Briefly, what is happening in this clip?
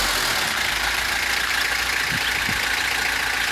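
White panel van pulling up at the kerb.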